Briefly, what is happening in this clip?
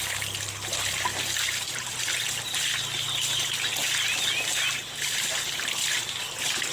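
Water trickling steadily from a PVC pipe, with irregular splashing and sloshing as baby diapers are washed by hand under the flow.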